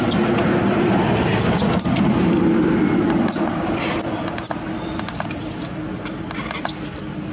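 Newborn macaque infant giving a series of short, very high-pitched squeaks, one about halfway through held a little longer, over a steady low background rumble.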